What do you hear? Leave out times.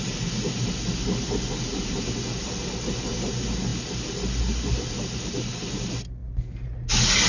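Airbrush spraying pink paint onto sneaker leather.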